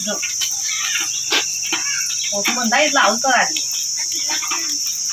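Steady high-pitched insect chirring. A short sharp click comes about a second in, and a person's voice a little after halfway.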